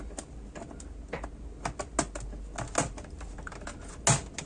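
Plastic clicks and creaks from a Dell Inspiron N5110 laptop keyboard being pried out of its retaining slots in the frame, with a louder click about three seconds in and a sharp snap near the end. The keyboard is, as he puts it, probably just stuck in place.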